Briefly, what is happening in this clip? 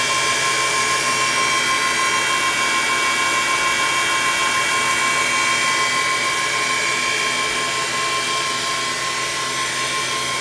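The spindle of a CNC-converted Grizzly G0704 mill running at about 5,000 RPM, driven through belt pulleys by a Leeson IEC metric motor on a variable-frequency drive. It makes a steady whine made of several held tones.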